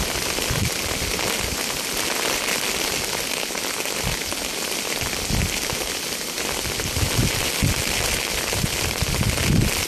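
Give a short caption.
Rain falling steadily with a constant hiss.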